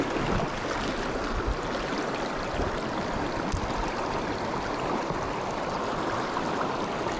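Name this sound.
stream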